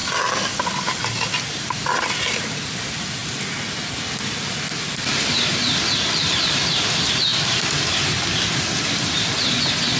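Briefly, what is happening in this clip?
Frogs roasting on bamboo skewers over a charcoal fire: a steady low fire sound with scattered sharp pops and clicks.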